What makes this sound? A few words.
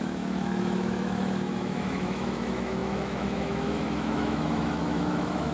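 truck engine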